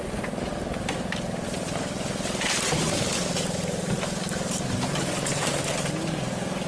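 Small boat engine running steadily at a low hum, with a short splash-like burst of noise about two and a half seconds in.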